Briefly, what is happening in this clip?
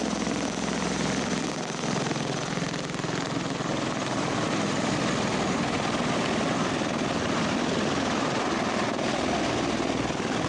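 Bell Boeing V-22 Osprey tiltrotor flying low in helicopter mode, its two proprotors and twin turboshaft engines making a loud, steady pulsing beat. The low drone shifts slowly in pitch as the aircraft moves across.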